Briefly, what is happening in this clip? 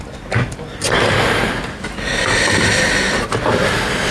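Desoldering a transistor from a UPS circuit board: three stretches of breath-like hissing.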